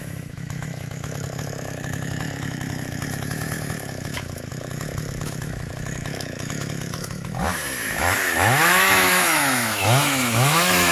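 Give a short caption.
Chainsaw engine revved up and down several times, its pitch rising and falling with each blip of the throttle.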